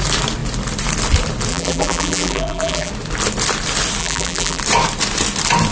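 Plastic courier mailer bag crinkling and rustling as it is cut open with scissors and pulled apart, in irregular short crackles.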